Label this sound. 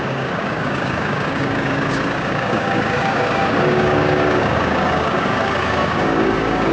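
truck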